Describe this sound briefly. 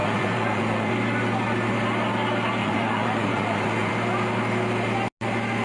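Fire truck engine running steadily to drive its water pump, a constant low drone, with many people talking and calling over it.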